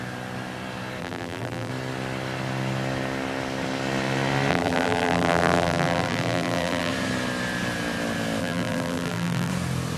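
Small 70cc dirt bike engine running, its note climbing in pitch and loudness to a peak about five and a half seconds in, then falling away.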